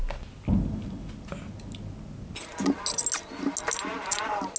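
A plate set down on a wooden table with a soft thump, then a metal ladle clinking and scraping against an aluminium pressure cooker as mutton curry is spooned out onto the plate, in a run of sharp metallic clinks from about halfway through.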